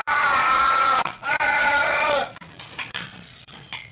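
A person's charging battle cry in a staged fight: two long, loud yells about a second each, the second falling in pitch at its end.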